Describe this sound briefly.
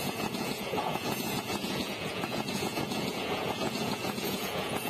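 Indian Railways passenger train coaches running past at high speed close by: a loud, steady rush of wheels on rail with clattering over the joints.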